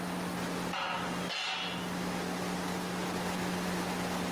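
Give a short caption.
Steady low hum and hiss.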